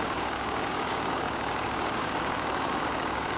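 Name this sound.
sawmill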